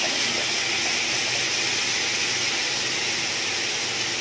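Chopped onion, carrot, beans and capsicum sizzling in a large metal pot with a spoonful of soy sauce just added: a steady, even hiss.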